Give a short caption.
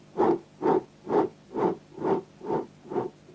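A man doing segmented mouth breathing.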